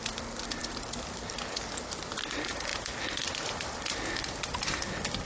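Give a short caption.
Forest fire burning through undergrowth.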